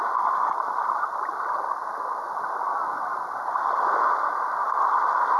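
Steady open-air beach background noise, an even hiss with a few faint ticks.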